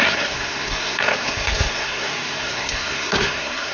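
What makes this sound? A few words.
knocking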